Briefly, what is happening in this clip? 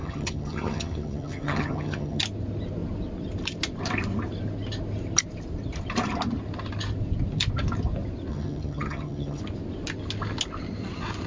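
Water lapping and sloshing against the hull of a small boat, with scattered light clicks and knocks and a low steady hum underneath.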